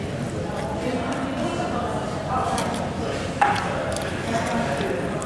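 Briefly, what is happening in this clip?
Indistinct background voices in a fast-food restaurant.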